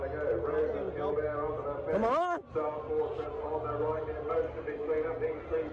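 Racecourse public-address commentary on a horse race in progress, a man's voice calling the race without pause. A little after two seconds in, a loud shout rises and falls in pitch over it.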